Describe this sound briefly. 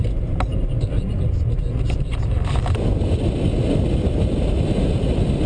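Steady road and engine noise inside a moving car.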